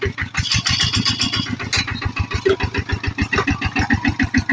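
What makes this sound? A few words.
tractor engine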